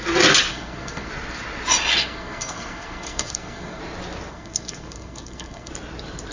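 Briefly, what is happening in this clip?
Metal serving utensil clanking and scraping against the pot of a Ninja cooker as saucy pulled pork is dished out.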